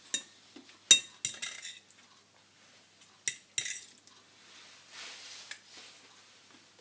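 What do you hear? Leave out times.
A metal fork clinks and scrapes against a ceramic plate as it scoops up scrambled eggs with tomatoes. There are a handful of short, sharp clinks spread through.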